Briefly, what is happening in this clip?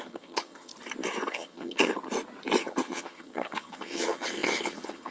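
Close-up eating by hand: a man chewing and biting sukha roti with rice and pork, with many irregular sharp mouth clicks and smacks. His fingers tear the dry flatbread and work the rice on the plate.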